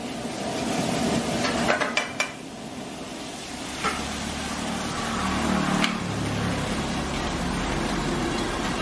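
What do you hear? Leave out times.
Metal spatula scraping and knocking against a steel frying pan as crab in ghee masala paste is stirred over a gas flame, with the oil sizzling underneath.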